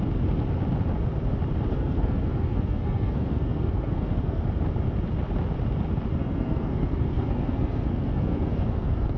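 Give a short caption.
Helicopter in flight: a steady, loud rush of rotor and engine noise, heaviest in the low end, unchanging throughout.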